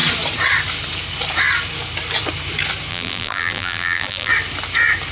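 Crows cawing over and over, a short call every half second to a second, the loudest right at the start.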